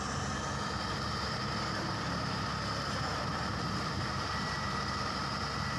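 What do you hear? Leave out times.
Diesel engines of a Cat wheeled excavator and a Hyundai crawler excavator running steadily as they work a sand pile: a dense, even machine noise with a few thin steady whining tones above it.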